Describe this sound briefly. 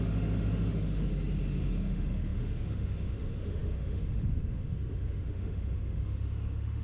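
John Deere tractor engine running under load as it pulls a Deutz-Fahr KM 22 CR drum mower through grass.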